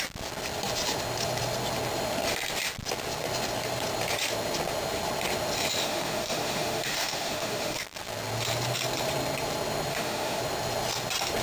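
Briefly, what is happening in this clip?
Scissors cutting through the thin aluminium wall of a pop can: a run of short, irregular snips and crinkles as the cut works around the can.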